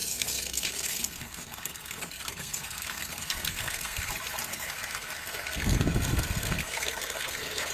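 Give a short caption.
A thin stream of water pouring into a clear plastic storage tub with a gravel bed, splashing steadily as the tub fills.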